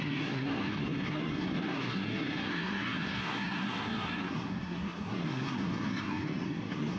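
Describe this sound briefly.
A pack of pure stock dirt-track race cars running at racing speed, several engines sounding at once, their notes rising and falling as the cars pass through the turns.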